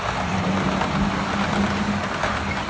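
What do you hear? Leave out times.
Model train running past on layout track.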